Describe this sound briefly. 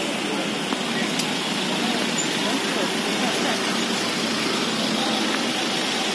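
Road traffic: a line of SUVs and motorcycles driving past with their engines running, a steady mix of engine and tyre noise.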